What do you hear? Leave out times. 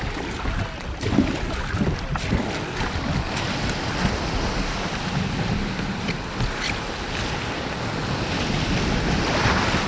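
Kayak paddle strokes splashing in the sea, with wind rumbling on the microphone and water washing around the hull.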